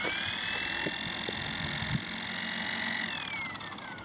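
Small electric RC motor on a test rig spinning up with a rising whine, holding a steady high whine at speed for about two seconds, then winding down with a falling whine near the end, during an RPM test.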